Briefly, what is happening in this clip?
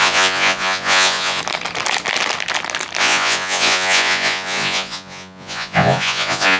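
Thin clear plastic bag crinkling steadily as a hard plastic candy-mould sprue is handled and drawn out of it.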